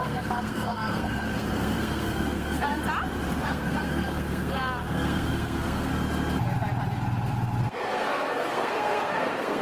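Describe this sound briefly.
Motorcycle engine of a tricycle running under way, a steady low drone heard from inside the sidecar.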